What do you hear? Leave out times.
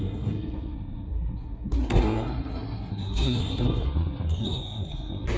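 Squash rally: the ball cracks off rackets and thuds against the walls several times, ringing in the hard-walled court, with short high squeaks of court shoes on the wooden floor in between.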